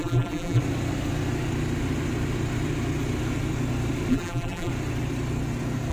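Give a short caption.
Vehicle engine running, with road and wind rush, heard from inside the vehicle's open metal cabin.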